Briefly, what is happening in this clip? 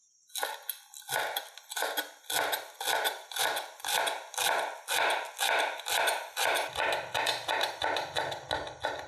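Chef's knife chopping fresh coriander on a bamboo cutting board.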